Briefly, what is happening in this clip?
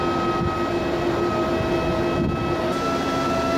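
Hybrid lobster boat underway: a steady mechanical hum with several steady whining tones, over a rush of water along the hull.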